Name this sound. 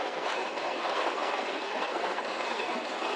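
wind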